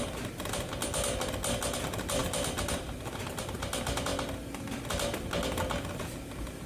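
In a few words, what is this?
kitchen utensil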